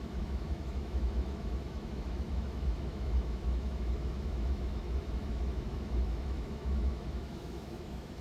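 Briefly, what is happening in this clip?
Ruud Achiever 90 Plus gas furnace running with its burners lit: a steady low rumble of burner flames and combustion inducer fan. The inducer is running without the intermittent whine or squeal it sometimes makes.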